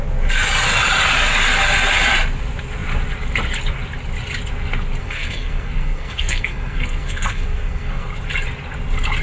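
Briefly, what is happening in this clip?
Hands washing soaked black glutinous rice in a plastic bowl of water: grains swished and rubbed with small splashes and clicks.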